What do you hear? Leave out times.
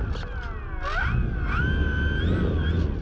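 Electric RC plane's motor and propeller running close up, the whine rising and falling with the throttle over a low rumble as the plane taxis on gravel.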